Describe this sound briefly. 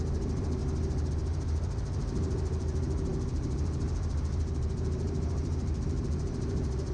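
Helicopter in steady forward flight, heard from inside the cockpit: a loud, even drone of rotor and engine with a strong low hum that does not change.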